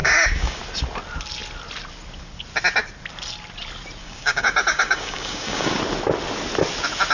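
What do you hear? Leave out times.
Duck quacking.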